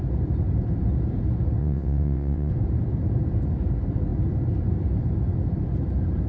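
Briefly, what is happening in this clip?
Steady airliner cabin noise heard from inside the cabin on the landing approach: engines and rushing air making an even low rush, with a faint thin whine above it.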